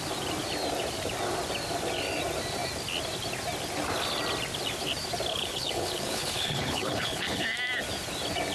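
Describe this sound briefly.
Wild birds chirping on and off over a steady outdoor hum.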